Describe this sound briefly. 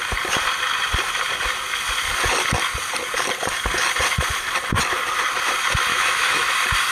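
Steady hiss of something sliding fast over snow.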